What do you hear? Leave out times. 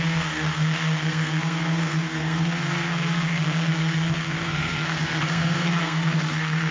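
Multirotor drone's motors and propellers running steadily in flight, heard from the camera on board: an even hum with higher overtones over a strong airy hiss.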